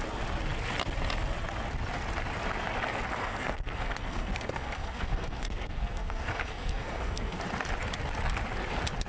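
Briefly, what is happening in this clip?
Mountain bike rolling over a rough gravel track: continuous tyre noise with frequent knocks and rattles from the bike.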